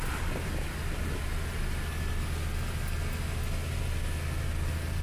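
Diesel engine of a heavy goods truck laden with about 30 tonnes, heard from inside the cab as a steady low drone while it pulls uphill under load.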